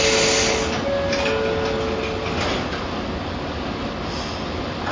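Inside a 115-series electric train stopped at a station, doors working: a loud air hiss from the pneumatic door gear ends about half a second in, and a two-note door chime sounds twice. There is a single knock near the end, and the idling train gives a low steady hum throughout.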